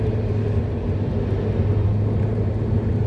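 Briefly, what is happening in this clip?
Car engine running with road noise, heard from inside the cabin while driving.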